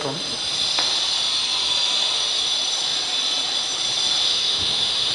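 A ballpoint pen writing on paper over a steady hiss of background noise.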